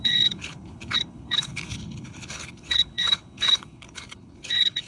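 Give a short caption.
Garrett Pro Pointer pinpointing probe beeping in short, irregular bursts at one high pitch as it is worked through the loose soil of a freshly dug hole, its alert that metal is near its tip.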